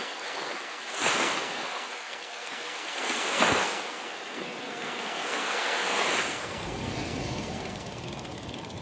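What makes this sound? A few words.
ocean waves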